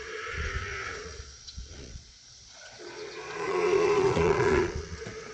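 Heifer in a hard labour bellowing twice while her calf is pulled out by hand: a short call in the first second, then a longer, louder one about three seconds in.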